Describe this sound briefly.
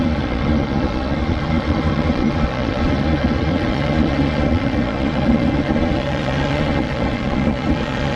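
2020 BMW S1000XR's inline-four engine running at a steady cruise, with rushing noise underneath.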